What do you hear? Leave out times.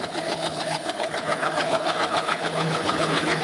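Twin ALCO WDG 3A diesel locomotives, with 16-cylinder ALCO 251 engines, running under load as they pass.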